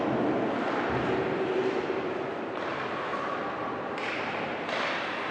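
Ice hockey play on the rink: skates scraping the ice and sticks clacking, with thuds against the boards amid a steady wash of rink noise. Two sharper, brighter hits come about four and five seconds in.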